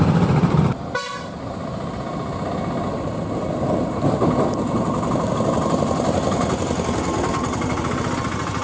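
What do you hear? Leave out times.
A motor vehicle running steadily.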